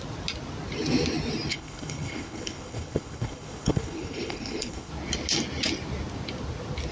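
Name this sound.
clicks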